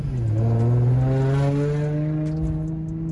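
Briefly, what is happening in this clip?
Infiniti G35 coupe's 3.5-litre V6 heard from inside the cabin, accelerating hard through the gears.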